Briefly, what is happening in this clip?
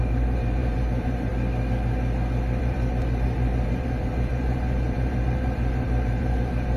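A steady mechanical hum with several constant tones over an even background noise, unchanging throughout.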